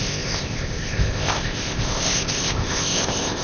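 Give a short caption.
Scrubbing of wet, soapy tiles.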